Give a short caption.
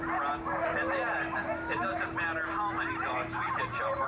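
A yard full of sled dogs barking, yipping and howling together, overlapping calls with no let-up, the excitement of dogs eager to run. A steady hum sits underneath.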